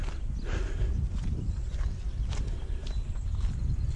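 Footsteps of a person walking on a park path, roughly one step a second, over a steady low rumble of noise on the camera's microphone.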